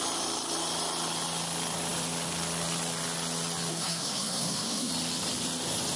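Helicopter hovering a few feet above a landing pad: its rotor and turbine engine run steadily, an even whooshing noise with a steady low hum beneath it.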